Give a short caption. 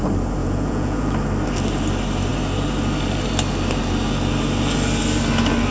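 2002 Mercedes SL 500's V8 idling steadily while its power roof moves.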